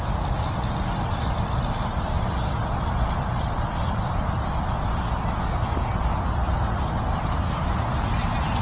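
Steady outdoor background noise with a low, unsteady rumble and no distinct event.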